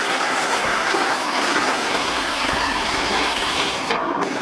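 Heavy truck driving past close by: a steady rush of engine and tyre noise, with a deeper rumble swelling about two seconds in and fading near four.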